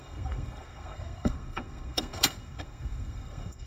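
A shed door being shut and locked: a few sharp metal clicks and rattles from its latch and lock, clustered around the middle, over a steady low rumble of wind on the microphone.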